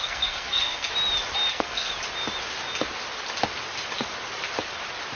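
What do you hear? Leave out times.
Steady rain falling.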